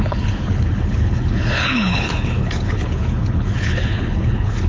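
Low, steady rumble of a car cabin with the car stopped in traffic. A few faint clicks and soft breathy hisses come partway through as the phone is turned around.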